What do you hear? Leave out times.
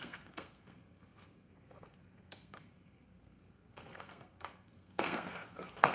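Scattered rustling and clicking as a doll's cardboard-and-plastic packaging is handled and a tie is snipped with scissors.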